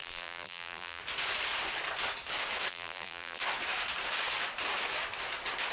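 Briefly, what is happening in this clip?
Aluminum foil crinkling and crackling as it is folded and crimped by hand over a roasting pan.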